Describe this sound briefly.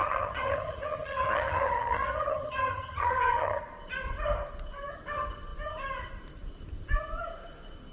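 A pack of beagles baying while running a swamp rabbit's trail.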